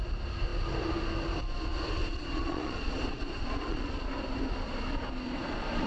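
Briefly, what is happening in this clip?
JASDF F-15J Eagle's twin turbofan jet engines running, a steady high-pitched whine over a loud rush, with a lower tone wavering slightly.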